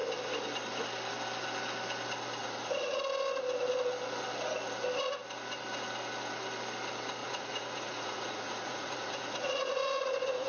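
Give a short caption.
Metal lathe running steadily while the cutter of a ball-turning attachment turns a sphere on an aluminium workpiece. The cutting noise comes and goes as the cutter is swung around the radius, with a few brief dips. The cut ran with some tool chatter.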